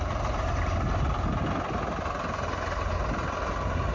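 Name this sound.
diesel engine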